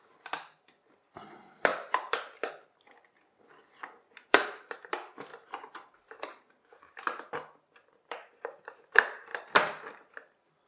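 Hard plastic toy car body being prised apart from its chassis: irregular sharp clicks, cracks and knocks of plastic parts flexing and snapping.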